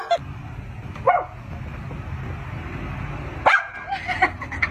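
Pit bull-type dog barking in short barks: one at the start, a single bark about a second in, and a quick cluster of barks near the end, over steady background noise.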